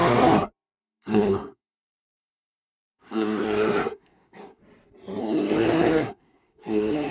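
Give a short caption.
Grizzly bear roaring.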